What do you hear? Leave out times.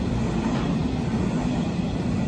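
Diesel-hauled freight train running through a station.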